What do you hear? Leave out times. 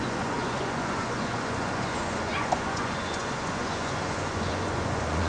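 Steady outdoor background noise of traffic, with a dog barking faintly in the distance.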